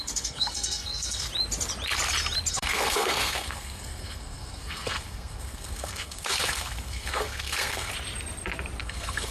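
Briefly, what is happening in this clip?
Small birds chirping in quick, repeated high phrases, with several short bursts of splashing as a freshly caught rohu is put into a mesh net bag held in the water.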